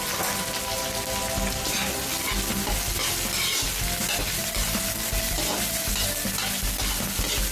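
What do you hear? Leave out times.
Garlic, ginger and onion frying in oil in a metal wok, sizzling steadily, while a metal spatula stirs and scrapes them around the pan with frequent clinks against the wok.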